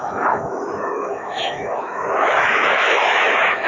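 Hushed, whispered talking, without clear voiced speech, growing louder about halfway through.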